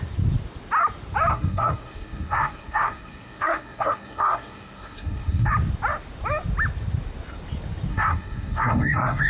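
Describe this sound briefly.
Scent hound barking in quick runs of about four to seven barks, a brief pause between runs, repeating throughout: a hunting hound giving voice.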